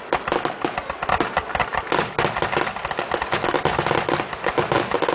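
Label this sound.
fireworks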